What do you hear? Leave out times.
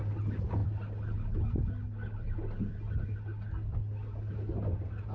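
Sea water lapping and slapping against the hull of an offshore center-console fishing boat.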